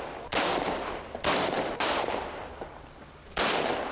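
Pistol shots, four sharp reports at uneven intervals, each ringing out in a long echoing decay.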